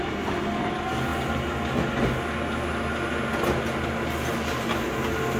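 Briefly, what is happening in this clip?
Office colour multifunction copier running a full-colour copy.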